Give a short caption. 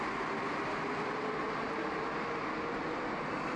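Alstom NS-16 rubber-tyred metro train running.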